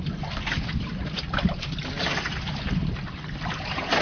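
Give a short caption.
Wind and water sounds on an outrigger boat at sea: a steady low drone under wind on the microphone and water moving against the hull, with scattered light knocks.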